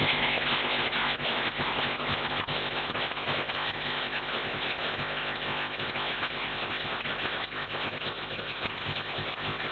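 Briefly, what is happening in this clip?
Stadium crowd of baseball fans cheering and shouting loudly without a break, celebrating a win.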